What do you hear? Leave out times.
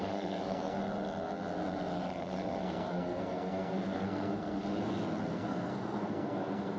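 Several 125cc dirt-track racing motorcycles running at race speed. Their engines overlap in a steady loud drone that rises and falls in pitch as the riders go on and off the throttle through the turns.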